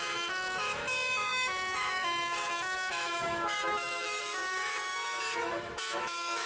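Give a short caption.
Tour bus's multi-tone "telolet" air horn playing a tune of stepped, changing notes, one after another.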